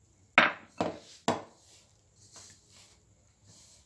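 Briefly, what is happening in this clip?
Hand mixing a flour dough in a stainless steel bowl: rustling and squishing of the dough.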